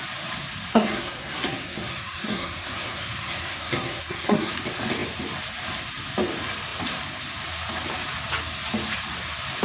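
Ground spice paste sizzling as it fries in oil in a non-stick wok, with a spatula scraping and knocking against the pan every second or so as the paste is stirred.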